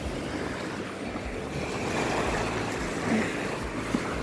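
Surf washing up onto a sandy beach: a steady hiss of waves and backwash, with wind rumbling on the microphone.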